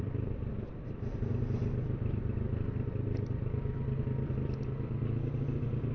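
Single-cylinder engine of an Italika FT motorcycle running at low, steady revs while riding down a steep descent. Two brief faint clicks come through midway.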